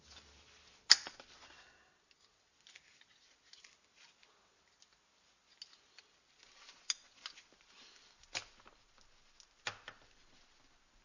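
Metal clicks and clacks of drum-brake springs, adjuster strut and pliers being handled while a return spring is stretched with pliers and hooked into place. One sharp snap about half a second in, scattered faint ticks, then a few more distinct clacks near the end.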